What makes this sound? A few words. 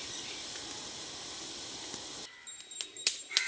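crow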